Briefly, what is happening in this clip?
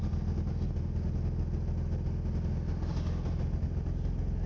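Vehicle engine and road noise heard from inside the moving vehicle's cabin: a steady low drone under a rough rumble.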